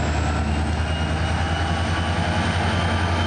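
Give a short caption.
CSX diesel-electric locomotives running close by.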